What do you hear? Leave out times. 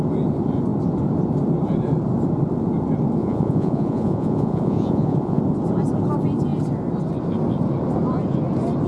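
Steady cabin roar of an Airbus A330-300 airliner in flight, the engine and airflow noise heard from inside the passenger cabin.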